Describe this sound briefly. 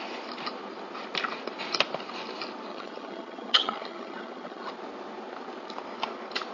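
Mouth sounds of eating pepperoni pizza: fairly quiet chewing with scattered wet smacks and clicks, as fingers are licked and sucked.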